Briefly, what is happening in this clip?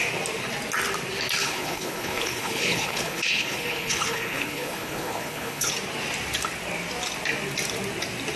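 Eating rice and fish curry by hand: fingers squishing and mixing rice on a plate, and a person chewing. Scattered sharp wet clicks and smacks stand out.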